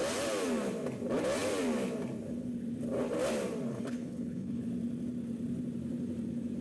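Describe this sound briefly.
Several 1000cc superbike engines idling together while being warmed up, with a steady hum.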